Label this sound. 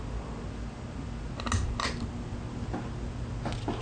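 ceiling fan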